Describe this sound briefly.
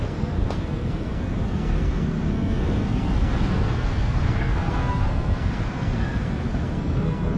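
City street ambience: traffic noise with wind rumbling on the microphone.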